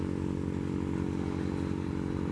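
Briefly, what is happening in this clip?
Demolition crawler crane's diesel engine running steadily under load.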